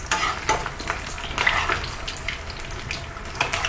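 Batter-coated banana pakoras deep-frying in a kadhai of hot oil on high flame: a steady sizzle with frequent sharp crackling pops.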